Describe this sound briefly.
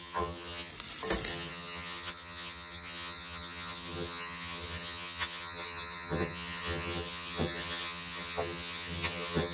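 Corned beef and onions sizzling in a cast-iron skillet, stirred and scraped with a wooden spatula.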